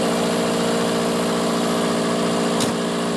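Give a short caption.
Emergency vehicles' engines idling, a loud, steady hum with a constant pitch.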